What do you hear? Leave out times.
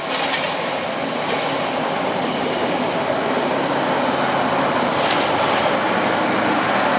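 A Class 450 Desiro electric multiple-unit train runs on the track.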